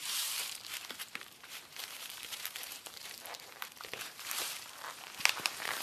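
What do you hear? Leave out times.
Stiff leather rustling and crinkling close up as a velcro-backed leather pocket-flap patch is handled and pressed onto a leather shirt pocket, with irregular sharp crackles throughout.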